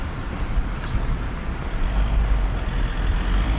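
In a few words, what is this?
traffic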